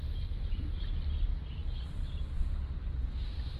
On the beach next to the fishing port, Sound of the waves, In the beach